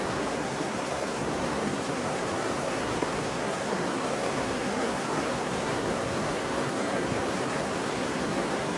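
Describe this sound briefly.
Steady rush of a mountain stream cascading over rocks in a narrow gorge, an even, unbroken water noise.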